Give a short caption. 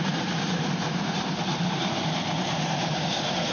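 Steam locomotive working hard as it approaches and passes close by: a steady stream of rapid exhaust beats with steam hissing.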